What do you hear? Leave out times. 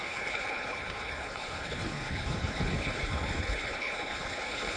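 Weather radio alert: two short buzzy data bursts of paired tones.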